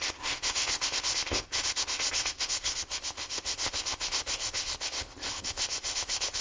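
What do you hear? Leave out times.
Sandpaper rubbed by hand across the oxidised plastic top cover of a Husqvarna 2100 chainsaw, sanding off the chalky surface.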